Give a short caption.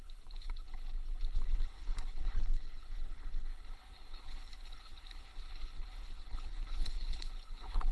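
Mountain bike rolling fast downhill on a dirt track, heard from a chest-mounted action camera: a steady low rumble with scattered clicks and rattles from the tyres and frame.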